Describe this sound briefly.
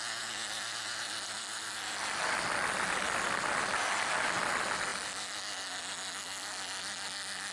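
Toy fishing game's small motor and gears running steadily, a constant whirring hum as the pond turns the fish around.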